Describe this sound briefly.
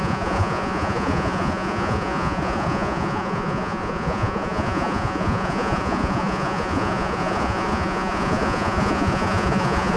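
Airflow rushing over the microphone of a camera mounted on a radio-controlled model plane in flight: a loud, steady rush that swells and eases a little as the plane manoeuvres.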